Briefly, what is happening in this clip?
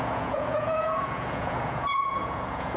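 Metal clicking and knocking as a steel handle works the rear ratchet tensioner of a conestoga rolling-tarp system, tightening the tarp.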